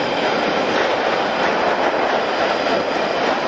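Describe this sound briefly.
London Underground Northern line trains running through the deep-level tube station: loud steady rail noise throughout.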